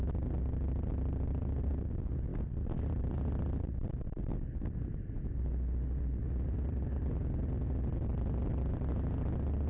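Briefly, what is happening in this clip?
Kawasaki Vulcan Nomad motorcycle's V-twin engine running under way through traffic, heard as a loud, steady low rumble.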